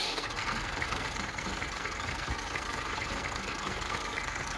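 Motorised DIY mini tractor driving along, its motor running steadily with a faint repeating high tick.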